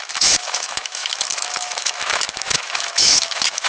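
Irregular clicks, taps and short rattles of tool work in a car's engine bay as the ignition components are worked on, with a few louder noisy bursts.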